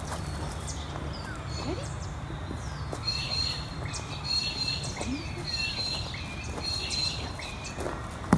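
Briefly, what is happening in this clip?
Birds chirping and calling, with short high calls repeated in runs and some quick downward whistles.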